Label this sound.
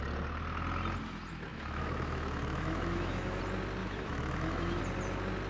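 vehicle engine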